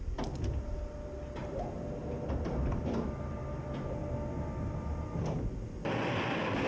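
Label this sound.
missile launcher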